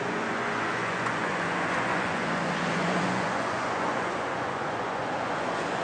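Steady outdoor background noise, an even hiss with a faint low hum under it that fades out about halfway through.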